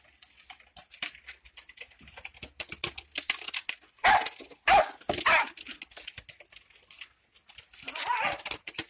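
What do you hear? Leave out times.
Small terrier barking in short, sharp barks.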